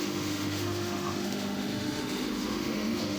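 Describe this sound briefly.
Aquarium filter pump running: a steady low hum under water splashing and trickling back into the tank.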